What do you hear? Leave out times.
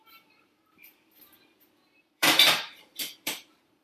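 A metal kettle being handled and set down on the stovetop.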